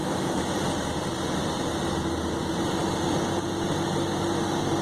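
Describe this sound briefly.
Steady engine and tyre noise of a vehicle driving along packed beach sand.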